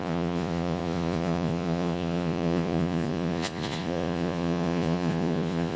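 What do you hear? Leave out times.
Cabin sound of a 1947 Alvis TA-14 being driven: its four-cylinder engine running under steady road and wind noise, the engine note drifting slowly up and down.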